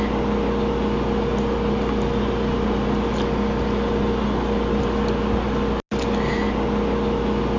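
A steady machine hum with two held tones, one low and one in the middle range, over a hiss; it drops out for an instant about six seconds in and comes straight back.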